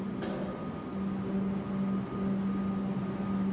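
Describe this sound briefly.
Comeng electric suburban train running into a station platform and stopping.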